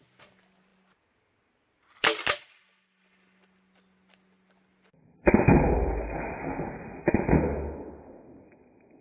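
A pressurized, water-filled 2-liter bottle with a Big Blast target cap is being shot. A short, sharp crack comes about two seconds in. Past the middle comes a loud pop followed by a few seconds of hissing spray as the bottle vents, with a second pop partway through the fading spray.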